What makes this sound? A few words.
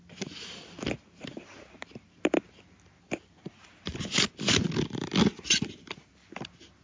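toys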